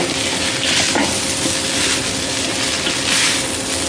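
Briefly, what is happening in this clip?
Stir-fried Hakka noodles sizzling in a large steel wok as they are rapidly tossed with two spatulas. The sizzle swells in waves each time the noodles are lifted and dropped, with light taps of the spatulas against the wok.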